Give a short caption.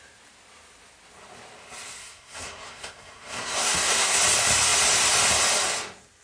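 Chain of matchsticks burning.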